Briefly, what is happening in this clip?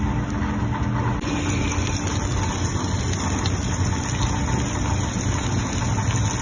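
Mahi mahi fillet sizzling on a hot, oiled Blackstone flat-top griddle.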